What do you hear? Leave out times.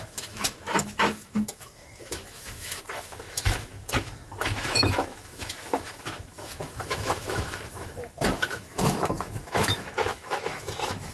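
Handwork sounds.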